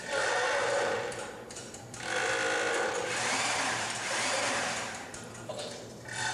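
Interactive mechanical sound installation running: its devices whir and rattle in swells that rise and fall about every two seconds, over a steady low hum.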